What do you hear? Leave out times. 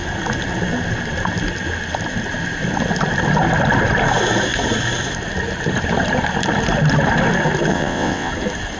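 Scuba diver breathing through a regulator underwater.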